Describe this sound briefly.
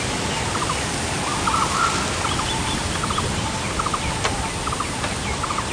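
Outdoor country ambience.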